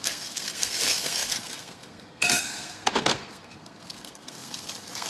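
Thin plastic bag crinkling and rustling as it is opened and handled, with a few sharp clinks about halfway through.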